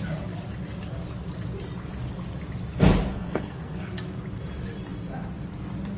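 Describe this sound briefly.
Samosas sizzling softly in hot oil in an iron kadai while a steel slotted spoon scoops them out, over a steady low hum.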